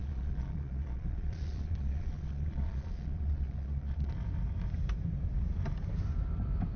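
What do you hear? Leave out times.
A car on the move.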